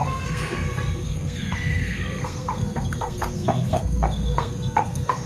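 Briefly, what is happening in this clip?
Fischer's lovebirds moving about a wire cage: scattered short chirps and soft chatter, with beak taps and scratching on the wooden perch and brief wing rustles.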